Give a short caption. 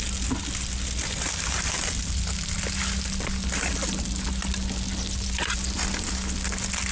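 Aluminium foil parcel crinkling as it is handled and slit open with a knife, with scattered sharp clicks.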